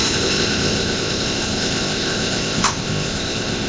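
Nortel Major Plus glassworking bench torch burning at full flame, a steady hiss of gas and flame, with one sharp click nearly three seconds in.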